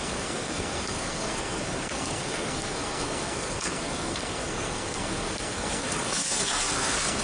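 Steel wire being bent and twisted by hand with a multi-tool: a few faint scattered clicks. About six and a half seconds in comes a louder, brief rustle.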